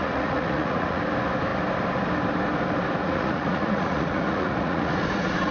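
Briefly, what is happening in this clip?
Steady hum of a Renfe AVE high-speed electric train standing at the platform, its onboard equipment running, with a few brief faint high ticks.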